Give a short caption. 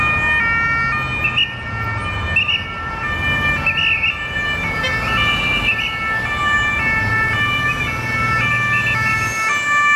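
Police escort sirens sounding in several overlapping, alternating tones over motor traffic.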